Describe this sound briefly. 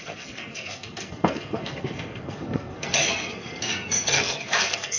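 A hammer striking steel while the screw-conveyor flight is worked by hand.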